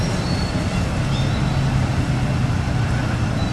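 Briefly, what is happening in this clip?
Steady low outdoor rumble, with a few faint, short high chirps over it.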